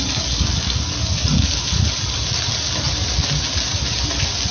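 Food sizzling steadily as it cooks: an even hiss with a few faint low knocks underneath.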